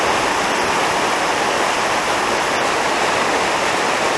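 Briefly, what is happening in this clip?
Fast mountain stream rushing through rapids over boulders: a loud, steady roar of white water.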